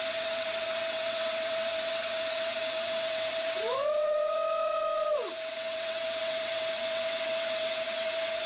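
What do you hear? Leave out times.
Scattered small clicks and taps of handling.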